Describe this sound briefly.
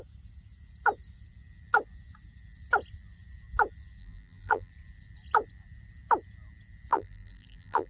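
Water cock calling.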